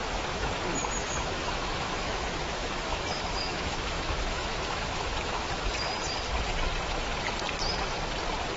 Sintra, gardens around Palácio da Pena - white swans
two white swans snorting and grunting. each making a different sound. splashing about a bit. they were rather perplexed by the presence of the recorder.